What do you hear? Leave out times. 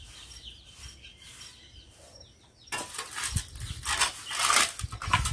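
Broom sweeping chicken droppings into a long-handled dustpan on a concrete floor.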